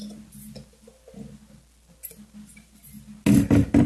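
Plastic Cetaphil lotion bottle being handled to get lotion out: three sharp knocks in quick succession near the end, after a few quiet seconds.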